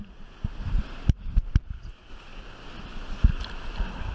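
Breaking whitewater rushing around a bodyboard-mounted action camera as the board rides a wave in, with wind noise on the microphone and several sharp slaps of water against the board and camera, a cluster of them a second or so in and another near the end.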